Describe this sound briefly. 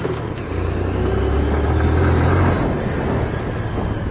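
Hero Karizma ZMR motorcycle's single-cylinder engine running under load as the bike climbs a steep dirt hill track.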